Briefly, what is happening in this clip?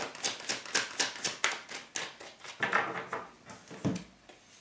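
A tarot card deck being shuffled by hand.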